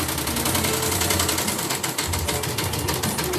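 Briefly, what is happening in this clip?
Portable embroidery machine stitching a lettering design, its needle working in rapid, even strokes over a low motor hum that rises and falls as the hoop moves.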